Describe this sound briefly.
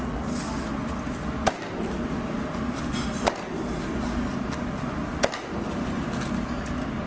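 Kitchen knife slicing through a giant rolled omelette. Each cut ends in a sharp knock of the blade on the cutting board.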